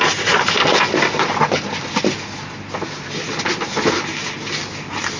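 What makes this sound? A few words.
clicks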